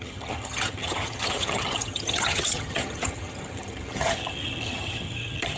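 Dried red chillies dropped by hand into a steel mixer-grinder jar: light crackly rustling and ticks against the metal, thickest about one and a half to two and a half seconds in, with a couple of single taps later.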